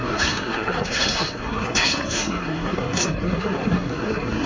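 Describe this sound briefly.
Passenger train running along the track, heard from the last carriage: a steady rumble of wheels on rails broken by sharp clicks.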